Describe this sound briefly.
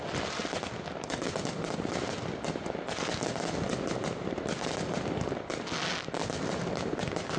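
Aerial fireworks firing and bursting in rapid succession: dense, overlapping bangs for about the first two-thirds, thinning to scattered single bangs.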